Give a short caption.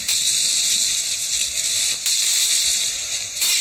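Rainforest ambience: a steady high hiss, with four sharp cracks spread through it.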